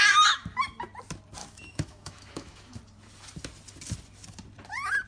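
Shiba Inu puppy whining: a high-pitched whine at the very start, then a stretch of scattered clicks and knocks, and a fresh run of short whines gliding up and down near the end.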